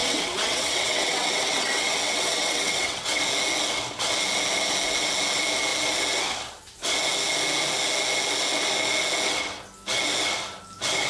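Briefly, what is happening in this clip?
Breville stick blender with its chopper bowl attachment running, chopping parsley, breadcrumbs and garlic in oil.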